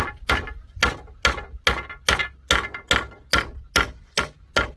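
A steady series of about a dozen sharp knocks, evenly spaced at a little over two a second, each dying away quickly.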